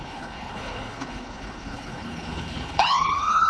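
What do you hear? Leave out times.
Fire engine's engine running steadily.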